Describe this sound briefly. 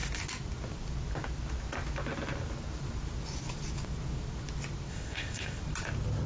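Plastic and cardboard packaging being handled on a tabletop: scattered sharp clicks and taps as a screen protector is lifted from its box.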